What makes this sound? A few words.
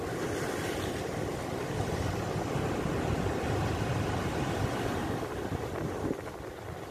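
ocean waves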